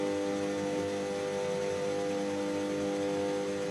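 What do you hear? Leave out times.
Stand-up tanning booths running: a steady hum and whir from the cooling fans and UV lamp ballasts.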